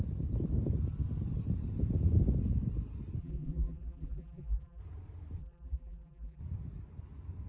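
Low, uneven outdoor rumble with no clear engine note. It is loudest in the first three seconds, then settles to a steadier, lower level.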